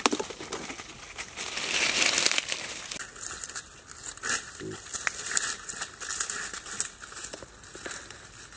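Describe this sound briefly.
A pig moving through dry leaf litter, the leaves rustling and crackling unevenly, with a few short low grunts.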